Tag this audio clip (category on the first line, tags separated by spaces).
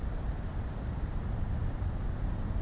Soundscapes > Nature
alice-holt-forest field-recording nature raspberry-pi soundscape weather-data